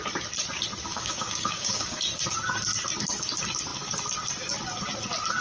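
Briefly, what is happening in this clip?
Malpua batter deep-frying in hot oil in a kadai: the oil sizzles quietly and steadily, with frequent small crackles and pops.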